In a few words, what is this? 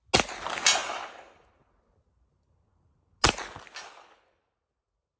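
pistol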